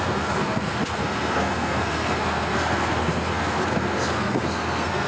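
Steady in-cabin noise of a moving vehicle: engine and tyre rumble while driving along a paved road.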